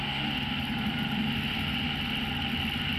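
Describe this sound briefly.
A small motorcycle engine running steadily at road speed under a haze of wind and road noise, picked up by a camera on the moving bike.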